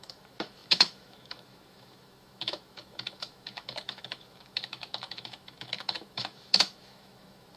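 Typing on a computer keyboard. A few scattered clicks come in the first second and a half, then a run of quick keystrokes lasts about four seconds, ending with one harder key press.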